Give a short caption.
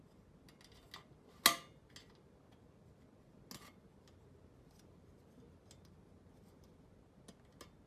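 Thin aluminium weather-vane parts clicking and tapping as they are handled and fitted onto their bolts by hand.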